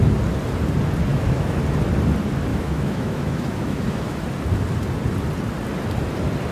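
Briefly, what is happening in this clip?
Heavy rain pouring steadily, with rolls of thunder.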